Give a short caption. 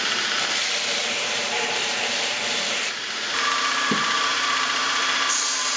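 Belt grinder running with a pattern-welded steel pommel block ground against its abrasive belt, a steady loud grinding noise that changes abruptly several times.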